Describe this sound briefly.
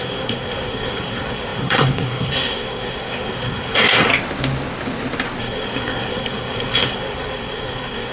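A small screwdriver working screws into a mobile phone's plastic frame, with the parts handled.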